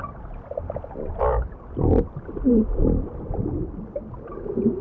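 Hippopotamus calls heard underwater: low rumbling groans with a few short pitched calls, the loudest about two and three seconds in.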